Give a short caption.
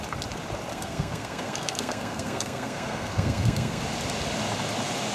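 Steady rain falling.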